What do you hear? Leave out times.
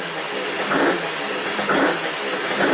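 Freshly rebuilt Yamaha TZR250 3XV two-stroke V-twin running on a race CDI.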